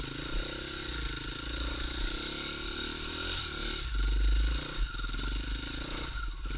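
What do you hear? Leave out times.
KTM 450 EXC enduro motorcycle's single-cylinder four-stroke engine running under load, its revs rising and falling with the throttle, with the bike clattering over the rutted trail and wind buffeting the microphone.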